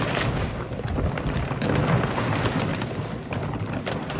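A large canvas tarpaulin rustling and crackling as it is dragged and spread over a low shelter, with a low rumble underneath.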